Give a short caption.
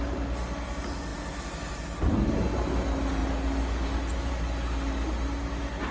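Liebherr R940 Demolition excavator's diesel engine running under load with a steady hum.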